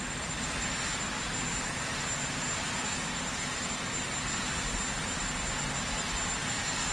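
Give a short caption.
Sikorsky VH-3D Sea King helicopter (Marine One) running on the ground, its twin turboshaft engines and turning rotor making a steady rush with a thin high whine on top.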